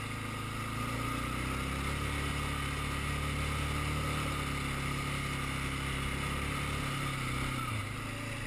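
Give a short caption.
Quad (ATV) engine running on a gravel track.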